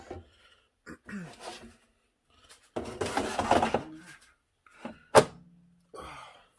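Metal air fryer basket being handled and slid into the air fryer with clattering and scraping, then one loud thunk about five seconds in as the drawer is pushed home, followed by a short low ringing.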